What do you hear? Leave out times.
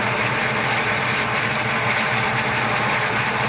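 Southern Pacific diesel-electric locomotives, an SD45T-2 among them, running steadily under power as the train rolls by, heard from a moving car travelling alongside the track.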